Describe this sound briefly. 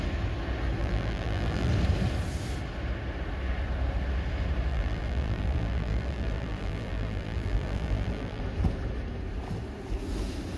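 Running noise of a moving vehicle heard from inside it.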